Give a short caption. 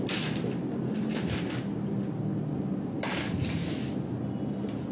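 Small plastic LEGO pieces clicking and clattering as hands rummage through them, in irregular short bursts.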